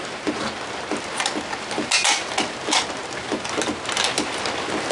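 Several sharp metallic clicks and clinks, the loudest about two seconds in: stripper clips of .303 British cartridges and the Lee-Enfield rifle's action being handled.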